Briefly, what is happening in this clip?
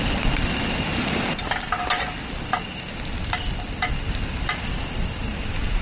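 Asparagus sizzling in a frying pan, an even hiss.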